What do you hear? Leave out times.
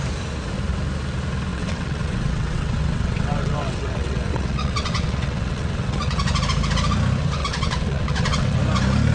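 Land Rover Defender's engine running under load at crawling speed through deep ruts, its revs rising and falling in surges.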